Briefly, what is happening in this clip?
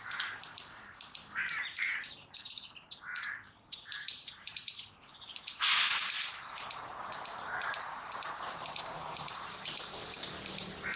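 Palm squirrel chirping.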